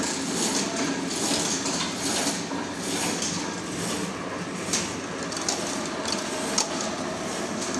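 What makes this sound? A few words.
shrink wrap machine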